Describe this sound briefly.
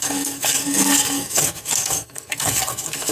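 Irregular small clicks, taps and rustles of hands working the plastic and metal parts and wiring of an old fluorescent under-cabinet light fixture as it is taken apart.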